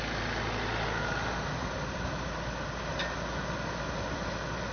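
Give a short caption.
Terex TC35 mini excavator's diesel engine running steadily at a low, even hum, with a few short knocks from the machine.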